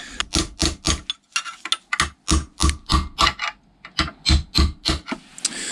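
A hammer striking a cold chisel held against the back plate of an old rim latch in a vise, chipping off the squashed brass of a bearing bush. The sharp metallic blows come in three quick runs, about three to four a second, with short pauses between them.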